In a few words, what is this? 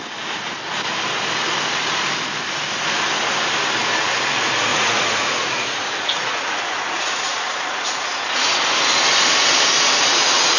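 truck engine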